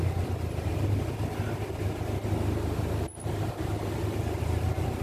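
Engine of a cab-over passenger van running steadily while driving, heard from inside the cab as a low hum with road noise. The level briefly dips a little over three seconds in.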